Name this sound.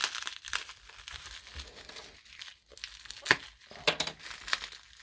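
bubble wrap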